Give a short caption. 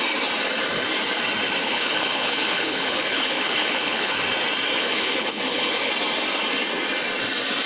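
Handheld gas torch flame hissing steadily as it heats a copper joint for soft soldering.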